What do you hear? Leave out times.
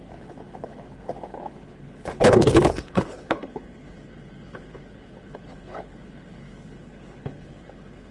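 Cardboard bundle box and its lid being handled and moved about on a playmat: light scattered handling clicks and taps.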